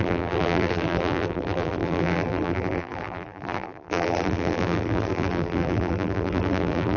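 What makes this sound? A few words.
wind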